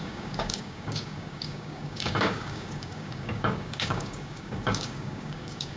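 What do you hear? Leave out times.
Utensil stirring thick clam risotto in a saucepan to mix in a knob of butter: soft squishing of the rice with irregular taps and scrapes against the pot.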